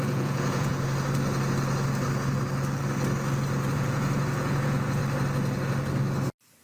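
Tractor engine running at a steady pace, heard as a constant low hum while the tractor steers itself along a line. The sound cuts off abruptly about six and a half seconds in.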